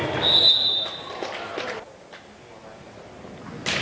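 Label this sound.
volleyball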